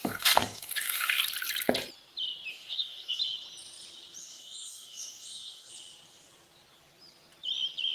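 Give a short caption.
Water splashing and being poured by hand into a plastic tub of water.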